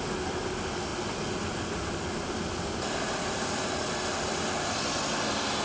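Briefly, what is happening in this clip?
Claas combine harvester's engine and threshing machinery running steadily while harvesting and unloading grain. The sound changes abruptly a few times where shots are joined.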